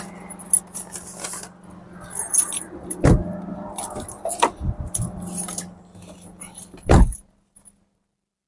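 Keys jangling with a string of clicks and knocks over a steady car engine hum, with three heavier thumps, the last and loudest nearly seven seconds in. The sound then cuts out.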